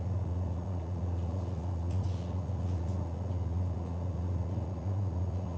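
Steady low electrical hum with a faint hiss, unchanging throughout, and a few faint ticks about two to three seconds in.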